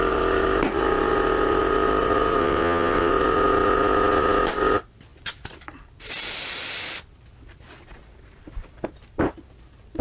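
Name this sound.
machine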